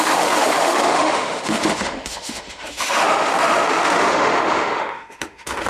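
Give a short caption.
Inflated latex balloons squeezed and rubbed in the hands, a dense crackling rustle in two long swells.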